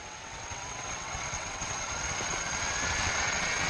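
Jet engine spooling up: a whine rising steadily in pitch over a low rumble, with a steady high whistle above it, growing louder the whole time.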